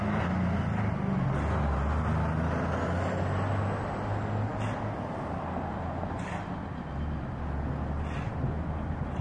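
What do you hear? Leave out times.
Road traffic passing close by.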